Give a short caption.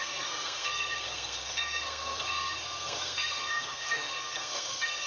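Alberni Pacific No. 7 steam locomotive letting off steam.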